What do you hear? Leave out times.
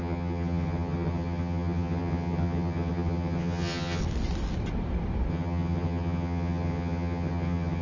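Flight deck noise of a Boeing 737-800 in flight on approach: a steady, loud rush of airflow and engine noise with a faint steady whine.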